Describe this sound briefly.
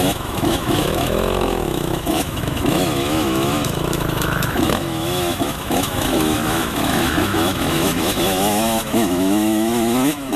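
Dirt bike engine being ridden, revving up and down over and over so its pitch keeps rising and falling.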